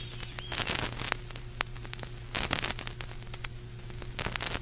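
Loud crackling static with a steady low hum underneath, many sharp crackles across it, cutting off abruptly just before the end.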